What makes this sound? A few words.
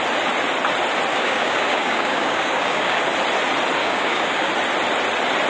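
rain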